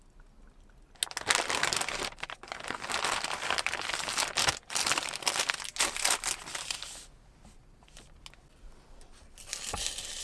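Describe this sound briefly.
Crinkling and rustling, like material being handled, in several bursts.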